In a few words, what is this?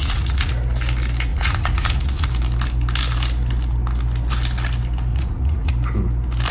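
plastic wrapper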